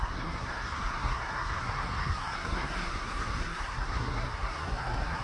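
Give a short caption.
Car tyre driving through shallow floodwater: a steady hiss of splashing and spray, with a low rumble underneath.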